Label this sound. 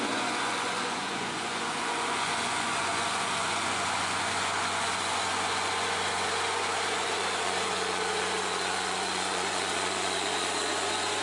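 truck engine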